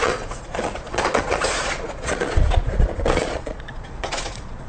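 A Rode microphone's cardboard box and clear plastic tray being handled and pulled apart: irregular rustling and scraping of card and plastic, with a sharp click just after the start and a low thud near the middle.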